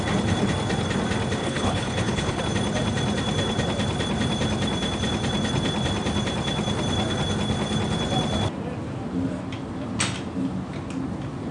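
Reeves 13 HP steam traction engine running, a rapid, even mechanical beat with a steady high whine. The sound cuts off about eight and a half seconds in, leaving a quieter low hum with a single knock about a second later.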